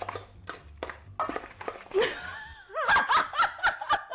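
A pizza wheel clicks and scrapes against a stainless steel mixing bowl as it chops salad, a quick run of sharp knocks. About two seconds in, a woman starts laughing and keeps laughing to the end, and the laugh is the loudest thing.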